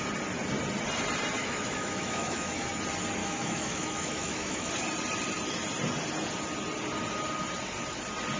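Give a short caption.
Steady whirring machine noise of CNC panel benders working sheet steel, a hiss with a few thin steady tones through it and no distinct clanks.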